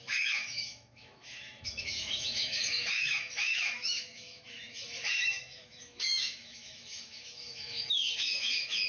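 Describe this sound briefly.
Lovebird screeching in repeated harsh squawks as it is held in the hand and has its overgrown beak trimmed with a knife, distress calls at being restrained.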